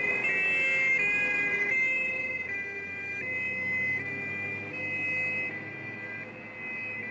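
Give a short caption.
Two-tone fire engine sirens (German Martinshorn) from more than one vehicle, alternating high and low notes out of step with each other and growing fainter as the vehicles drive away.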